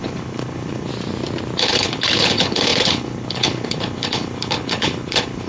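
Remington Streamline 5 typewriter's platen being turned by its knob, its ratchet detent clicking: three quick runs of rapid clicks about two seconds in, then a scatter of single clicks.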